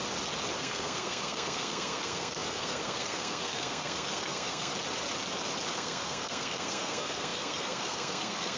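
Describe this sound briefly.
Steady rain falling throughout.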